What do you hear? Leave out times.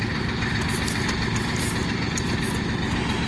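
Steady low drone of an idling engine, with a few brief soft hisses over it.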